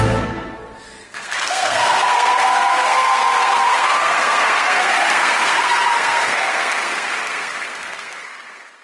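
The orchestra's final chord cuts off and dies away, then audience applause breaks out about a second in. The applause fades out near the end.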